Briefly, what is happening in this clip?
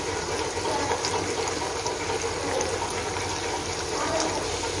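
Potato bites of boiled potato and rice-flour dough frying in hot oil in a pan: a steady sizzle with scattered small crackles as the pieces go in.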